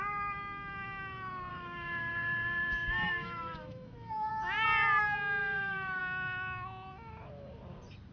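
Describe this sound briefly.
Domestic cat meowing in long drawn-out yowls, about five calls.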